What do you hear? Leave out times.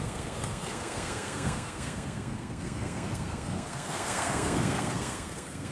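Sea surf washing on the shore, with wind rumbling on the microphone.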